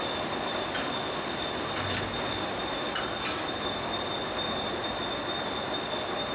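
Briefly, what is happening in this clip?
Hydraulic power unit of a 150-ton rubber moulding press running: a steady mechanical hum with a constant high whine, and a few faint clicks.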